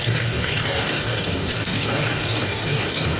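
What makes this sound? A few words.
water tap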